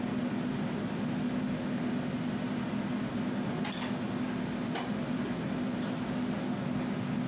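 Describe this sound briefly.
Steady hum of a kitchen ventilation fan.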